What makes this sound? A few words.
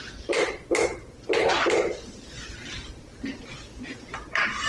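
chalk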